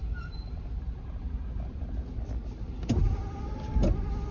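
Windscreen wiper sweeping across the wet glass, heard from inside the car cabin. There is a knock about three seconds in, then a steady motor whine, and a second knock about a second later, over a low steady rumble.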